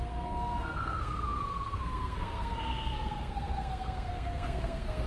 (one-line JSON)
{"title": "Guangfu Rd., Yilan City, Yilan County - At the bus station", "date": "2016-11-18 17:32:00", "description": "At the bus station, Traffic sound, ambulance", "latitude": "24.75", "longitude": "121.76", "altitude": "14", "timezone": "Asia/Taipei"}